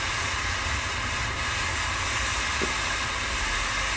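Triple-jet butane cigar lighter burning with a steady hiss.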